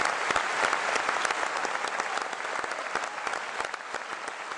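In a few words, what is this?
applause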